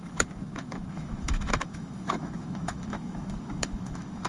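Irregular light clicks and taps of a small screwdriver and hands working tiny screws on a laptop's plastic case, a sharp click about half a second in the loudest.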